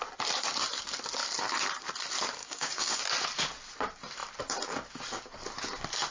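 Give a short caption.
Trading card pack wrappers and packaging being torn open and crinkled by hand, in irregular rustling, crackling spells with sharp clicks.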